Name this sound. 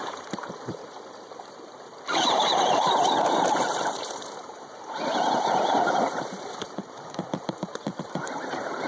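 RC truck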